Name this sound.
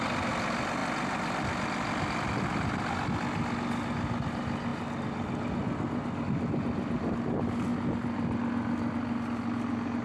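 tractor engine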